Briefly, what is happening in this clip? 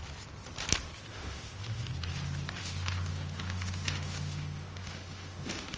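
Paper rustling and small knocks as sheets are handled and shuffled at a lectern.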